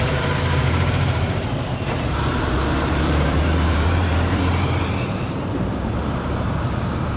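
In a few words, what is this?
truck engine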